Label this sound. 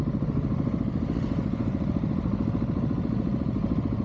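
motorcycle engine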